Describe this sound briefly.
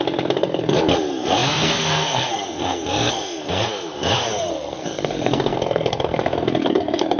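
Two-stroke chainsaw idling.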